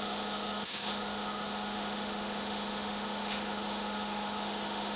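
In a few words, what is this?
air compressor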